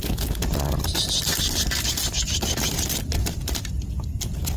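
Close handling noise: a run of small clicks, scrapes and crinkles as hands work at the fishing line and gear.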